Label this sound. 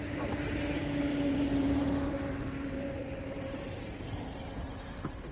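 vehicle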